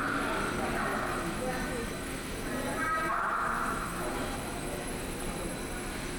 Qidu Station, Keelung City - waiting for the train
Sitting on the station platform waiting for the train, Station broadcast messages, More and more students appear, Binaural recordings, Sony PCM D50+ Soundman OKM II